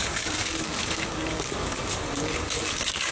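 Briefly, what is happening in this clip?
Thin plastic wrapper crinkling and crackling in the hands as individually wrapped cheese slices are unwrapped.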